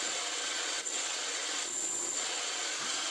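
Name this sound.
demolition hammer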